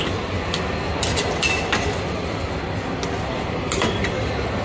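Two steel spatulas chopping and scraping ice cream on a frozen steel cold plate: irregular sharp clacks of metal on metal, one with a short ringing clink.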